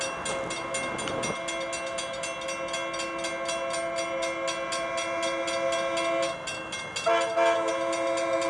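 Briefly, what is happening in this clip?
Passenger train horn sounding one long chord.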